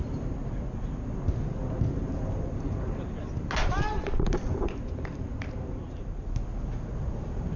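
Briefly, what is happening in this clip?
Small-sided football game.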